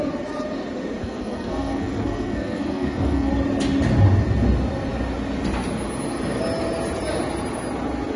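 Roll forming machine for galvanized steel silo plates running, the sheet passing through its forming rollers: a steady mechanical hum, with a deeper rumble from about one and a half to seven and a half seconds in and a single sharp clank about three and a half seconds in.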